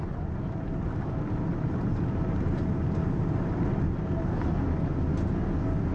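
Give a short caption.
Cabin noise of a Boeing 777-200ER rolling out on the runway after touchdown, spoilers up: a steady rumble of the wheels on the runway and the engines.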